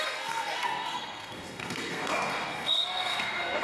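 A basketball bouncing on an indoor court, with voices in the gym around it and a sharp impact about halfway through.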